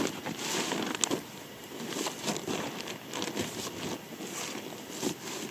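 Plastic tarp crinkling and rustling as it is folded up by hand, in short irregular rustles.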